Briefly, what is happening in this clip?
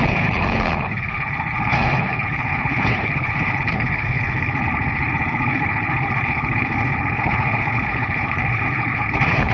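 Quarter midget race car's single-cylinder Briggs & Stratton Animal engine running at a steady, even pitch, heard from on board the car.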